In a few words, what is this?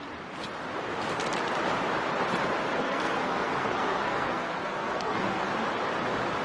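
creek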